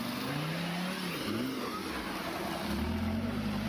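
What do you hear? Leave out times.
Off-road trial 4x4 engines revving hard, the pitch dropping and climbing again and again as the throttle is worked to drive through deep mud.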